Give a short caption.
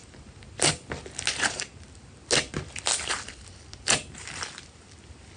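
Hands squeezing, stretching and pressing glossy slime, with irregular sharp, wet clicking pops as air pockets in the slime burst.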